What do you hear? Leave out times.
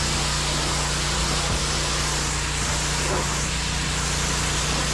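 Gas pressure washer running steadily, with the hiss of its high-pressure jet blasting the inside and lid of a plastic wheelie trash bin.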